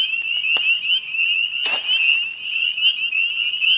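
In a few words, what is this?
frog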